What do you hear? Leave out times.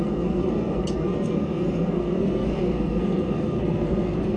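Cabin noise of an Airbus A319 taxiing: its jet engines running at low taxi thrust, a steady rushing hum with a thin steady whine, heard from a window seat over the wing.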